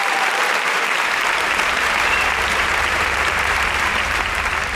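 Audience applauding, dense steady clapping that eases slightly near the end.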